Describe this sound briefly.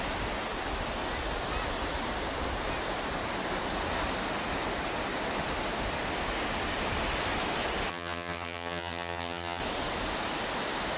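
Steady rush of sea surf breaking on a beach, with wind buffeting the microphone in low rumbles.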